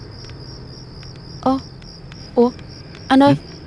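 Crickets chirping in a steady, high, pulsing trill, with three short vocal sounds cutting in over the second half.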